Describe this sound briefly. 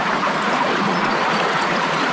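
Shallow creek water running steadily, an even rush and ripple of flowing water.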